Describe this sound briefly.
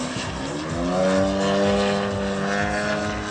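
Engine and propeller of a radio-controlled Edge 540 aerobatic model plane in flight.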